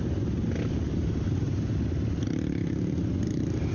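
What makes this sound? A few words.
motorcycle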